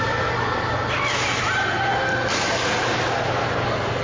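Badminton rackets striking the shuttlecock: two sharp hits, about a second in and again about two and a half seconds in, over a steady low hum.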